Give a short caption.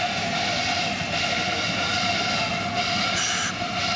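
Steady whine with a constant hiss from miniature live steam locomotives being steamed up at the bays.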